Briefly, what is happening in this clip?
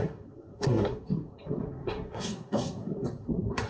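Red spatula working thick, sticky soda bread dough in a ceramic mixing bowl: irregular scrapes and clacks of the spatula against the bowl, with the bowl knocking on the wooden worktop.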